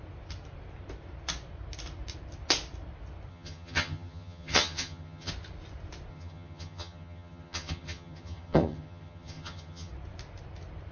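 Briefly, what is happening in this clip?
Burning firewood crackling, with irregular sharp pops and snaps, a few loud ones close together, over a steady low rumble.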